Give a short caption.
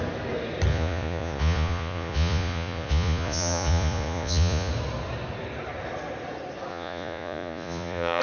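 Basketball being bounced on an indoor court floor.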